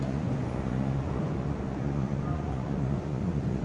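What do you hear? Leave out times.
Steady low rumble of road traffic.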